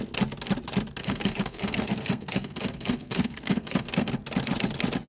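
Typewriter typing: a rapid clatter of key strikes that stops abruptly about four and a half seconds in.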